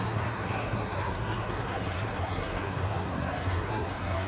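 Steady low outdoor rumble with small birds chirping, short high calls every second or so.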